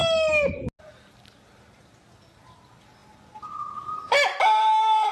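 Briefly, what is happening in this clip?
Rooster crowing.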